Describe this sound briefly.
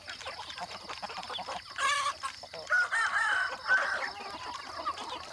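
A flock of chickens clucking and calling while feeding.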